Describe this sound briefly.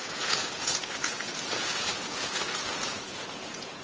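Bubble wrap and a thin plastic bag crinkling and rustling in the hands as a rubber shock absorber mount is unwrapped.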